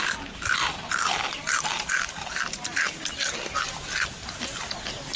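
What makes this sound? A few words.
chewing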